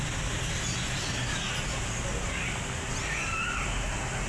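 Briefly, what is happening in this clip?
Steady outdoor background noise with a low rumble, and a few faint high animal calls.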